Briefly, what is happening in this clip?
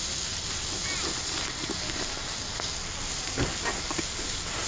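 Whole chicken roasting on a bamboo spit over a charcoal fire, its dripping fat sizzling on the embers as a steady hiss.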